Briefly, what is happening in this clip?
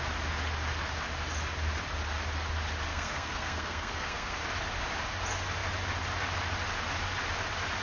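Heavy rain falling steadily, a dense even hiss.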